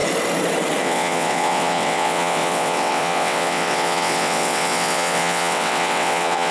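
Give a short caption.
OO gauge model goods train with a GWR Hall-class steam locomotive model running along the track: its electric motor and wheels on the rails make a steady running noise.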